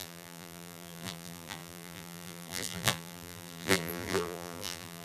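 A few faint, scattered clicks and taps, handling noise from small toy tractor models being moved and set down.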